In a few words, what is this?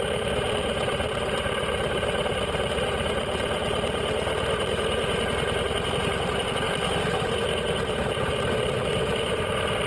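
motorcycle engine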